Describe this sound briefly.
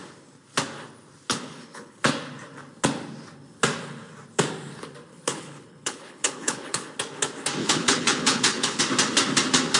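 Hand strikes against a hanging cloth bag filled with iron shot, for hand conditioning.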